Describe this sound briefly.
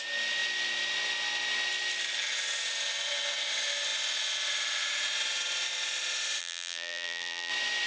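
Belt grinder running with a leaf-spring steel knife blade pressed against the abrasive belt, a continuous rasping hiss over a steady high whine, in the rough grind of the blade.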